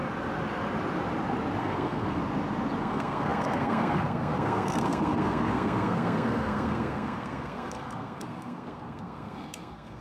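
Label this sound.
passing vehicle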